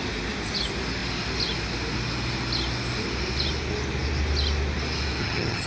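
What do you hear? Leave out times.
Double-deck S-set electric train standing at the platform, a steady low hum from its onboard equipment.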